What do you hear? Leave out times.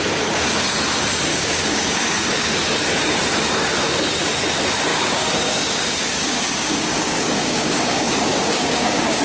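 Freight cars of a CSX manifest train rolling past at trackside: a steady rumble and clatter of steel wheels on the rails, with thin high-pitched wheel squeal coming and going.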